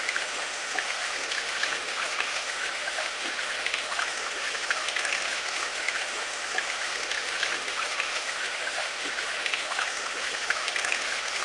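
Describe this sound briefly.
Aquarium bubble sound: a steady, even stream of small bubbles fizzing and popping in water.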